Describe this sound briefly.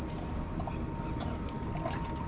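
Wind rumbling on the microphone, with a thin steady hum underneath and a few faint, irregular ticks.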